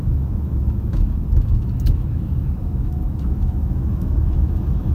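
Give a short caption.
Steady low rumble of a car driving on a city street, heard from inside the cabin.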